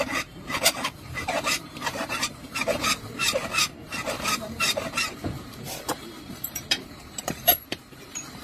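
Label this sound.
hand tool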